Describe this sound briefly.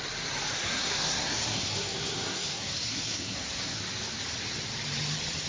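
A car engine running steadily, with a low hum under a constant hiss.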